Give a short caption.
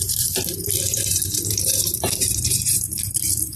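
Wheat-flour and egg batter deep-frying in hot oil in a metal wok, sizzling with a dense crackle.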